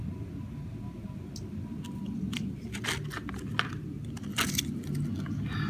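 Folded paper leaflet rustling and crinkling as it is handled and unfolded, with scattered short crackles, busiest in the second half.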